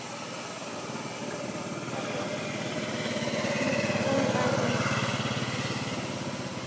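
A passing motor vehicle's engine, growing louder toward the middle and then fading away.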